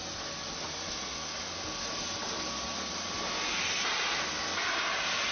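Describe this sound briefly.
Steam locomotive hauling a train at walking pace, its rumble slowly growing as it approaches.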